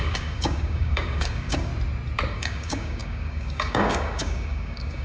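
Hydraulic hand pump being stroked to pressure a 20-ton cylinder, making a run of short light clicks about three or four a second, with one sharper clack about three and a half seconds in. The cylinder is pulling a flanged cylinder sleeve down to seat it in the block. A low steady hum runs underneath.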